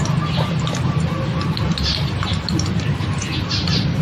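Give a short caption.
Small birds chirping with quick, repeated downward-sweeping calls, over the faint crackle of a shrimp fritter (okoy) frying in shallow oil in a small wok.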